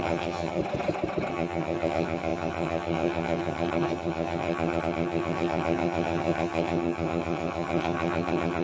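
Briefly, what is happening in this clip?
Small boat engine running steadily at an even speed, a fast continuous chug.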